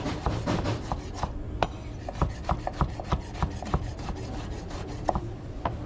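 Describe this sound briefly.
Kitchen food preparation.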